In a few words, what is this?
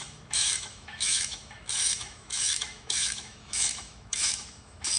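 ratchet wrench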